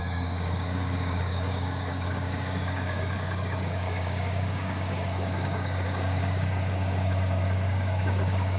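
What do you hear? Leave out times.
A John Deere 750J-II crawler dozer's diesel engine runs steadily under load as the machine works dirt with its blade.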